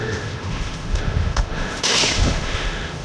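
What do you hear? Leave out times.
Hands rummaging through ice and plastic bags in a cooler: ice crunching and clattering, with a wet slosh of meltwater.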